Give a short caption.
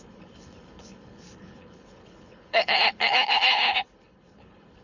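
Basset hounds licking whipped cream from paper cups, with faint scattered wet clicks.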